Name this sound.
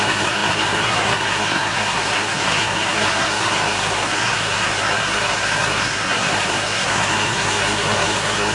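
diesel generator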